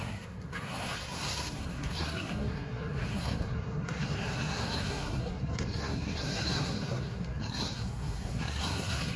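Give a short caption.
Brushless-powered Redcat Volcano EPX RC monster truck tearing across loose dirt.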